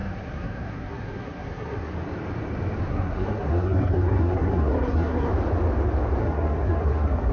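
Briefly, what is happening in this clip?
Boeing 767-300ER's jet engines rumbling as it rolls out after landing.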